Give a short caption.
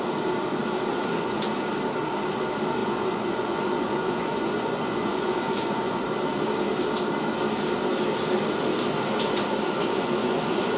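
Shower spray running steadily, water pouring onto a soaked fake-fur coat.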